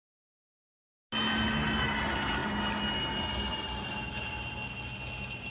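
Silence for just over a second, then the steady high whine of a radio-controlled F7F Tigercat twin-engine scale model's motors running while it sits on the ground, easing slightly in level toward the end.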